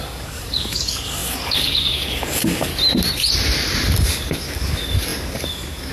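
Footsteps through leaf litter and fallen branches, with a few sharp twig cracks about halfway through, while small birds chirp in the background.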